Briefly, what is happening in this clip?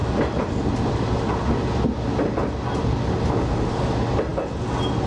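Diesel railcar running on jointed track: a steady low engine drone under wheel rumble, with irregular clacks over the rail joints.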